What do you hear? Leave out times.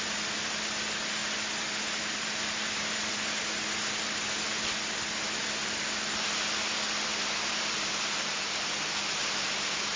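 Steady drone of a light aircraft's engine and propeller heard inside the cabin: a constant low hum under an even rush of air noise, unchanging throughout.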